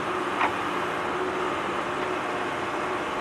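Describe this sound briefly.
A vehicle engine running steadily, heard as a constant low hum over a rushing background noise.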